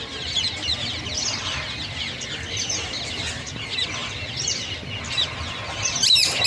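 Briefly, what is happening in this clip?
Morning chorus of birds chirping, many short overlapping calls.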